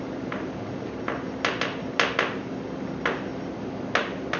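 Chalk writing on a blackboard: a string of short, irregular taps and scratchy strokes as letters are written, over a faint steady room hum.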